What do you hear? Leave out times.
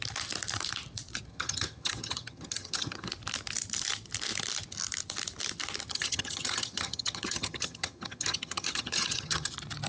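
Foil wrapper of a Pokémon trading card booster pack being torn open and crinkled in the hands.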